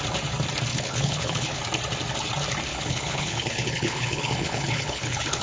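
A garden hose running well water into a half-filled swimming pool, its stream splashing steadily into the water. A steady low hum runs underneath.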